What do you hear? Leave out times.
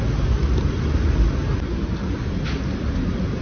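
Outdoor city street ambience with a steady heavy low rumble and a few faint clicks.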